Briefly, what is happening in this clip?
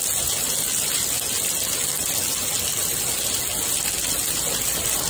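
Heavy rain falling steadily on wet pavement, drops splashing, with water pouring off a roof edge in streams.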